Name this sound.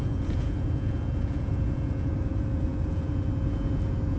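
bus engine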